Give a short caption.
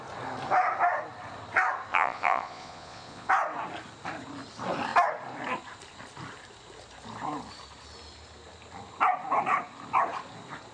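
Australian Shepherd dogs playing rough, with many short barks and yips in quick clusters.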